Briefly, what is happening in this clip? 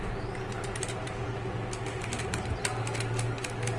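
Light, irregular metallic clicks and taps of screws and the steel motor housing as screws are fitted by hand into a table fan motor's back cover, over a steady low hum.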